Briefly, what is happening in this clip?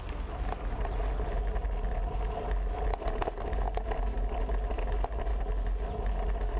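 Riding a mountain bike over a gravel forest track: wind rumbling on the bike-mounted camera's microphone, tyre noise on the gravel, and scattered clicks and rattles from the bike.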